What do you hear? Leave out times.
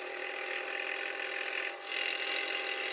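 Scroll saw running with its blade cutting through thin wood in long stretches as small round pieces are sawn out, over a steady hum.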